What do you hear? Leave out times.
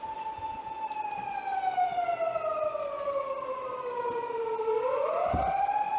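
Electric whine from a train's traction inverter and motors, like a siren.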